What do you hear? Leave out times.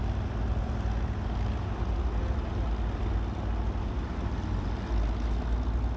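A large engine running steadily with a deep, even hum.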